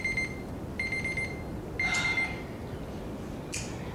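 Smartphone countdown timer alarm going off: three high, buzzy beeps about a second apart, each about half a second long, marking the end of a two-minute time limit. A single sharp click follows near the end.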